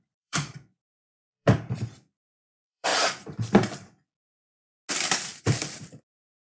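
Cardboard trading-card boxes being handled, slid and set down on a table: about seven short knocks and scuffs, separated by silence.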